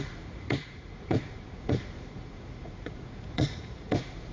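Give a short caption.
A Mora Robust knife chopping into a wooden branch.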